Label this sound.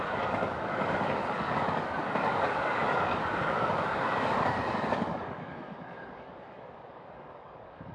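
steam train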